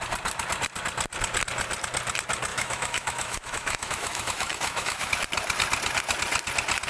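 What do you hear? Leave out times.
Petter diesel engine running steadily at working speed with a rapid, even exhaust beat, driving a tube-well water pump by a flat belt.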